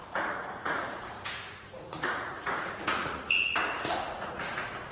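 Table tennis rally: a celluloid ball clicking off bats and the table, about two sharp, echoing hits a second. A brief high squeak comes about three and a half seconds in.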